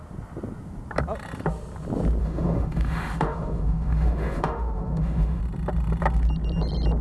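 Wind buffeting a bicycle-mounted camera's microphone, with road rumble as the bike rides along. It grows louder from about one and a half seconds in as the bike picks up speed, and several sharp clicks and knocks come through.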